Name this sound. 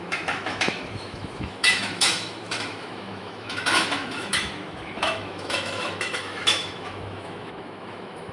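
spoon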